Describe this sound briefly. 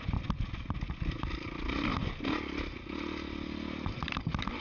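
Off-road dirt bike engine revving up and easing off again and again as it is ridden hard along a rough trail.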